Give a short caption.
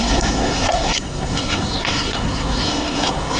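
Hand tools and loose metal parts of a lawn mower being worked: scattered metallic clicks, clinks and knocks throughout, with bursts of rapid clicking later on.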